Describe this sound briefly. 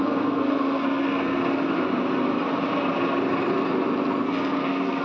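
Crane motor running steadily with a steady hum while the crane holds a granite block on wire ropes.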